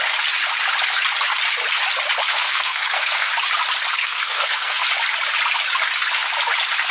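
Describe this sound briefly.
A thin jet of water from a stone statue fountain splashing steadily into a pond: a continuous trickle and patter of small drops.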